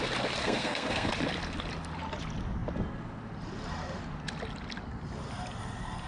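A hooked fish splashing at the water's surface, with wind buffeting the microphone. The splashing is busiest in the first couple of seconds and thins out after that.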